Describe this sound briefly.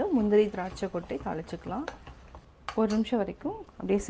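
A metal ladle stirring and mashing thick pongal in a steel pot, with clinks of metal on metal.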